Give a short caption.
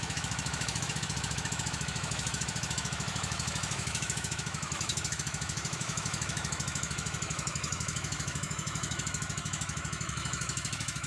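Inboard engine of a 22-foot bangka outrigger fishing boat running steadily under way, with water splashing against the hull and wind through choppy waves.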